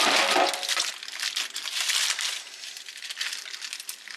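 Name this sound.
plastic bag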